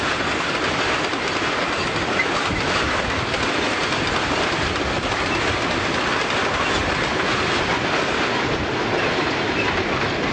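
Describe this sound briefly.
A train running past on the line.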